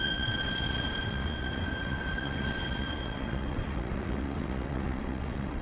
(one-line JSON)
{"title": "Ostrava-Mariánské Hory a Hulváky, Česká republika - Oni si hrajou", "date": "2013-11-08 00:17:00", "description": "On the cargo station with a friend, but alone in a mysterious place.", "latitude": "49.84", "longitude": "18.24", "altitude": "209", "timezone": "Europe/Prague"}